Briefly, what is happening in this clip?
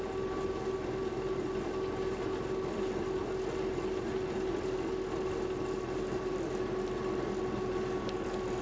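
1927 bus underway, heard from inside the passenger saloon: engine and running gear at a steady pace, with a steady whine held over the rumble.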